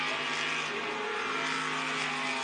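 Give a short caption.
Racing jet sprint boat's engine running hard, its pitch rising and falling as the boat powers through and out of tight turns.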